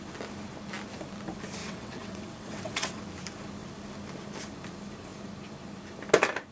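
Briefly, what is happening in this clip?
Zorax full-face motorcycle helmet being worked down onto a head: scattered rubbing, scraping and light knocks of the shell and padding against hands and head.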